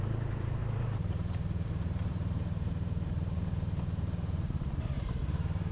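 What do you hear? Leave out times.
Ski-Doo snowmobile engine running steadily at low speed.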